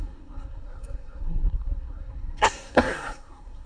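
Wind buffeting the microphone, a steady low rumble throughout, with a short breathy vocal outburst about two and a half seconds in.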